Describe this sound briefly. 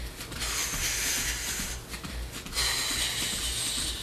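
A person breathing hard through a lapel microphone during lateral hops: two long, hissing breaths.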